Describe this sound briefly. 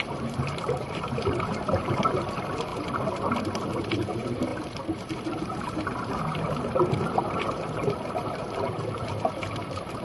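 Underwater reef ambience picked up by a camera resting on the seabed: a steady watery rushing with faint, scattered clicks through it.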